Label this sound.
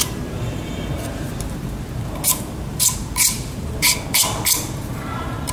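scissors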